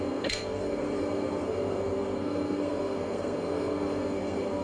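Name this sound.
machine hum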